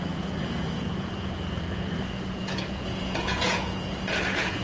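Spoon stirring and scraping chunks of jackfruit and coconut paste in a clay pot: a few short scrapes in the second half, over a steady low hum.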